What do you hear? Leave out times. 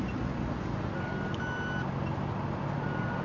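City street traffic.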